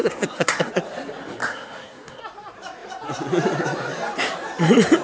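Audience laughing and chuckling at a roast joke, dying down in the middle and rising again briefly near the end.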